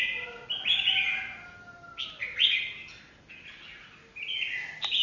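Red-whiskered bulbuls calling in repeated short, harsh bursts about once a second: aggressive calling between a caged decoy bulbul and a rival pair. A single sharp click sounds about five seconds in.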